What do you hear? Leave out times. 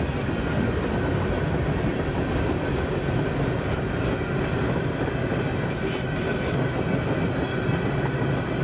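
Empty steel coal hopper cars of a freight train rolling past close by: a loud, steady noise of wheels on rail.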